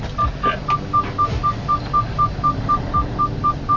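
Semi truck's dashboard warning chime beeping rapidly, about four short, even beeps a second at one steady pitch, over the low rumble of the idling diesel engine.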